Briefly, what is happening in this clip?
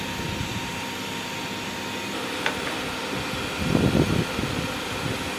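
Steady hum and airflow hiss of running ventilation equipment, with faint steady tones.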